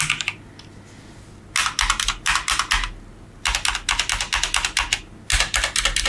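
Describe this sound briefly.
Typing on an EVGA Z15 mechanical keyboard fitted with Kailh Speed Silver linear switches.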